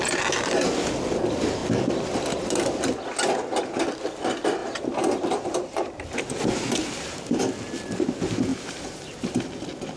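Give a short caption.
Wire mesh grates clinking, rattling and scraping against the rims of galvanized steel buckets as they are fitted in one after another.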